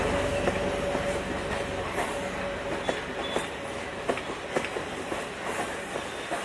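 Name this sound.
train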